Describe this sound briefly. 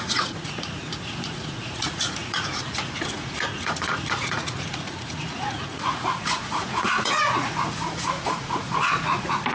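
A whole fish being scaled with a knife and scrubbed with coarse salt in an aluminium bowl: scraping strokes and gritty clicks against the metal.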